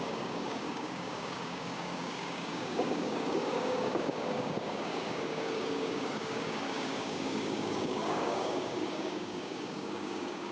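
Steady background noise with a low engine hum that slowly falls in pitch between about three and nine seconds in.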